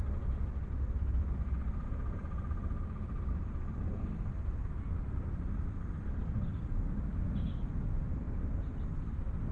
Taitung Forest Park, Taiwan - Fighter flight traveling through
Fighter flight traveling through, Binaural recordings, Zoom H4n+ Soundman OKM II ( SoundMap20140117- 7)
Taitung County, Taiwan, January 2014